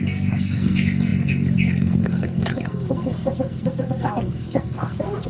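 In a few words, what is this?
chicken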